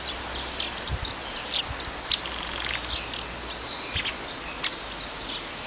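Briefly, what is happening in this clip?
Common chaffinches calling during courtship: repeated high, thin chirps and short falling whistles.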